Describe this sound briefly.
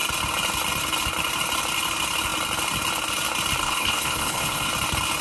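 Wilesco D6 toy steam engine running steadily under live steam, with a continuous hiss and the mechanical clatter of the belt-driven Forge Shop M61 workshop model.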